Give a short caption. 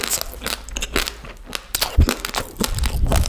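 Close-miked chewing of uncooked raw rice.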